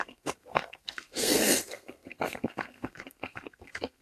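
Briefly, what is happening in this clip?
Close-miked eating of black-bean-sauce instant noodles, aged kimchi and sausage: steady wet chewing and crunching.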